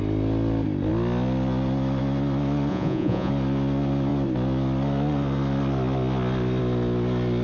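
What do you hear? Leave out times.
Honda CRF230 dirt bike's single-cylinder four-stroke engine running under hard throttle.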